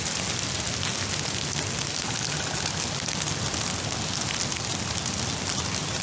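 Steady rain falling on clover and wet ground: an even hiss dotted with many small, sharp drop ticks.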